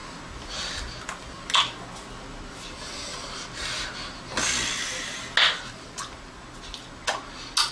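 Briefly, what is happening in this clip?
Hands slapping, tapping and rubbing against each other and against the chest while signing: scattered sharp slaps and short brushing sounds.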